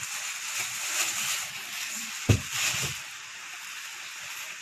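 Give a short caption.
Plastic shopping bags rustling and crinkling as they are handled and opened.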